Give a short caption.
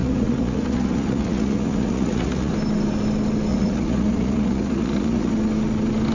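Scania N230UD double-decker bus's 9-litre five-cylinder diesel engine heard from inside the passenger saloon while the bus is under way. The engine note rises and falls as the bus pulls away, runs on and eases off.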